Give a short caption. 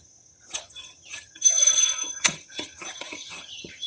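Bhetki (barramundi) being cut on a large curved blade: scattered clicks and scrapes as the blade works through flesh and bone on a plastic sheet, with faint bird chirps.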